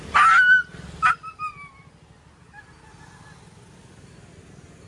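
Injured dog yelping while held and handled, in pain from a large open wound on her side: one loud high cry, then two shorter cries falling in pitch, over low traffic hum.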